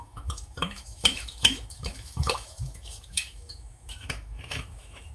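Vinegar poured from a bottle into a wok of ingredients: a string of irregular drips and small splashes, with a few light clicks.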